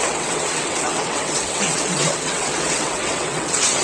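Water running and splashing steadily over a goat carcass as hands rub and wash its wet skin.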